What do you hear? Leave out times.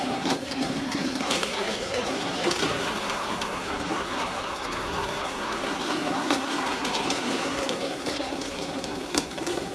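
H0e-scale model C50 narrow-gauge diesel locomotive running with its train of wagons: the small electric motor whirs steadily, with light clicks from the wheels on the track.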